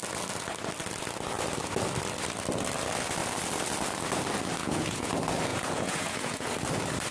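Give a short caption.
Firecrackers packed inside a burning effigy going off in a rapid, continuous crackle, with louder bangs scattered through it.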